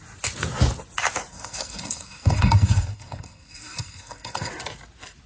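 Paper and craft supplies handled on a work table: scattered light taps and rustles, with a soft thump about two and a half seconds in.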